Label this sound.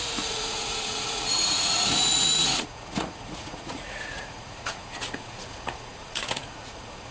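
cordless drill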